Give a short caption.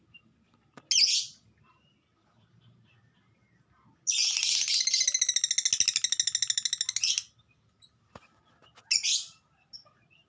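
Female Fischer's lovebird giving shrill, chattering calls in bursts separated by quiet pauses.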